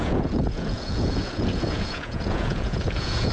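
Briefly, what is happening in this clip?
Sailboat under way: wind buffeting the microphone over the rush of water along the hull.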